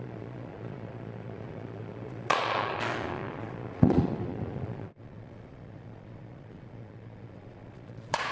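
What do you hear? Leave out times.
A metal baseball bat hitting balls in an indoor batting cage.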